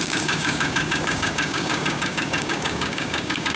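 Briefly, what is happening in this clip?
Pickup truck engine idling with a fast, even knock, the noise the owner wants diagnosed.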